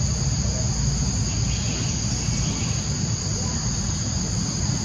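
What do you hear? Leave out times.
Steady high-pitched insect chorus, two unbroken droning tones, over a constant low rumble, with a few faint short chirps scattered through it.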